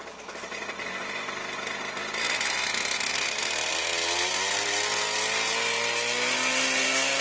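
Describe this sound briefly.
Suzuki Satria 120 ("Xìpo") two-stroke single-cylinder motorcycle engine running and being revved again and again, its pitch climbing and falling with each blip of the throttle.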